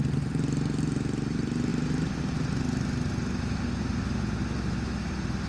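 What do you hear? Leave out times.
Excavator's diesel engine running steadily.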